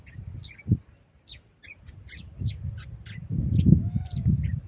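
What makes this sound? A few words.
birds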